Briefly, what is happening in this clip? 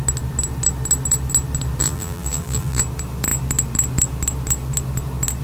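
Fingernails tapping and clicking on a small glass dropper bottle close to the microphone.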